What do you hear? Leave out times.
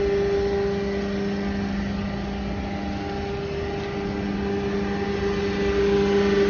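Hydraulic power pack of a double-action scrap baler running.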